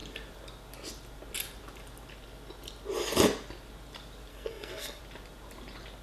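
A person slurping and chewing pot noodles from a fork, with small wet mouth sounds and clicks; one louder slurp comes about halfway through.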